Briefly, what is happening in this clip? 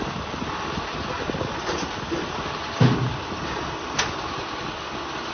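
Heavy diesel engine idling steadily.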